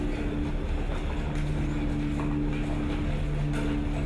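A motor running with a steady low hum over a low rumble.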